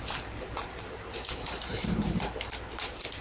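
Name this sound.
shrink wrap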